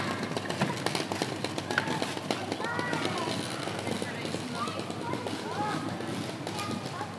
Nida, Lithuania - Between two playgrounds
Recordist: Tornike Thutsishvili
Description: The recorder was placed between to playgrounds. Children playing and screaming. Recorded with ZOOM H2N Handy Recorder.